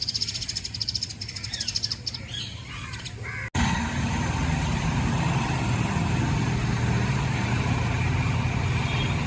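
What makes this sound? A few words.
bird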